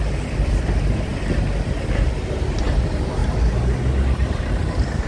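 Tourist road train running through town streets: a steady low engine and road rumble.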